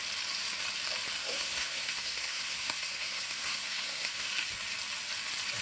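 Chuck roast, sliced onions and sweet peppers sizzling steadily as they sear over high heat in a ceramic-coated braising pan, with a faint click about two and a half seconds in.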